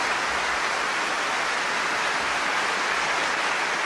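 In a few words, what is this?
applause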